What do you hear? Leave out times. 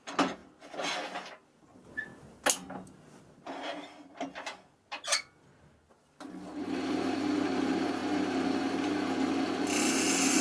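Wood lathe motor running with a steady hum while a gouge cuts the spinning ash blank with a rasping hiss.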